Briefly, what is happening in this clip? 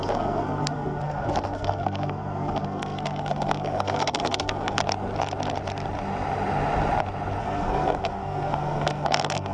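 Wind buffeting the microphone of a camera on a moving road bike, with steady tyre and road noise.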